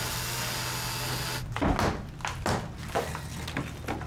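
Arbortech AllSaw cutting into brick, running steadily then stopping abruptly about one and a half seconds in. It is followed by a series of sharp knocks, about six in three seconds, as the cut bricks are knocked loose.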